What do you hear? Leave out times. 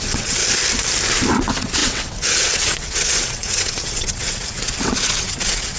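Dead leaves being gathered up off a gravel bed: irregular rustling and crinkling.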